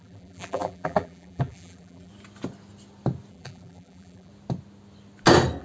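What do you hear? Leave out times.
Light knocks and clicks of metal parts being handled.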